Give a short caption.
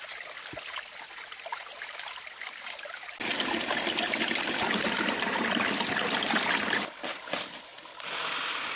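Water trickling and flowing, with a few small clicks.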